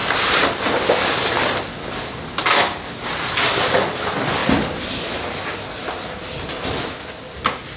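Handling noises: a run of rustles and short knocks of things being moved about, the loudest a sharp knock about two and a half seconds in and another short one near the end.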